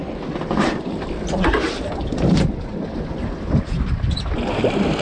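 Fishing boat at sea: wind and water noise with scattered sharp knocks, irregularly spaced.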